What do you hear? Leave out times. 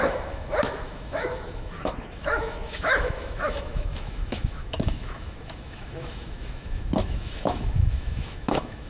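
A dog barking now and then.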